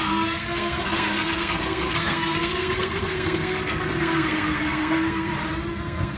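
A freight train's cars rolling steadily past, a continuous rumble and rail noise with a steady, slightly wavering tone running underneath.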